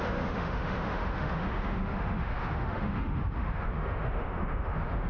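Jet airliner engines running loud and steady: a broad rushing noise over a deep rumble.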